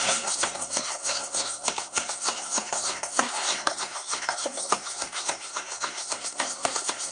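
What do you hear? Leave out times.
Butcher's chopper blade being sharpened on a wet whetstone: rapid back-and-forth scraping strokes of steel on stone.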